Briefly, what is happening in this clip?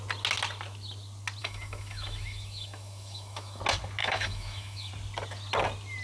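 Intermittent metal clanks and knocks from handling a spun steel camp oven and its lid: about seven sharp strikes spread out.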